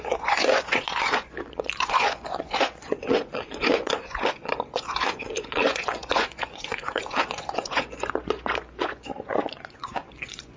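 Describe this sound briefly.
Close-miked crunching and chewing of a breaded Korean corn dog's crisp coating, a dense run of crunchy bites with a few short pauses.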